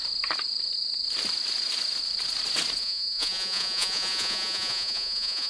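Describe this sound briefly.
Insects in forest keeping up a steady, high-pitched drone. Over it come scattered sharp crackles and snaps of dry leaves and twigs underfoot.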